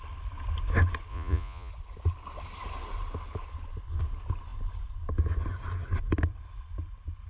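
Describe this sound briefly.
Water swirling and gurgling against the microphone, with a strong low rumble and a faint steady tone.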